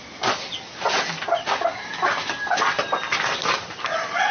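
A mother hen clucking in short, low notes beside her chicks, mixed with scattered light knocks and rustles.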